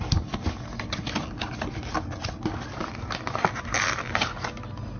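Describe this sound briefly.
A thin cardboard card-game starter deck box being opened by hand: scattered clicks and crinkles as the sealed end is pushed in and torn open and the flap and inner tray are pulled out.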